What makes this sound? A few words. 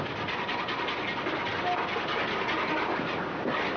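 paintbrush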